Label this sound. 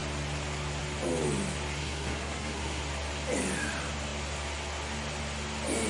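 human grunt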